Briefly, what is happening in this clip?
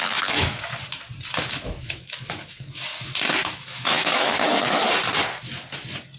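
Thick black plastic parcel wrapping crinkling and rustling as it is gripped and pulled open by hand.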